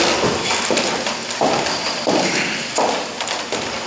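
Heavy footsteps on a stage floor, about seven loud steps at roughly half-second to 0.7-second gaps, each with a short echo in the hall.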